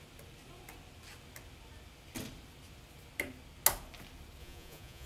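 Irregular sharp clicks or taps close by, faint and sparse at first, then louder and more frequent, with the loudest near the end.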